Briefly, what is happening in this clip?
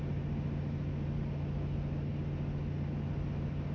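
Truck engine running at a steady low drone with tyre and road noise, heard inside the cab while rolling down a long downhill grade. The hum holds one even pitch throughout, with no shifts or revving.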